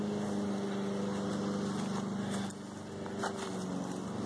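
A motor running steadily with a low, even drone that dips a little past halfway, with a couple of short clicks.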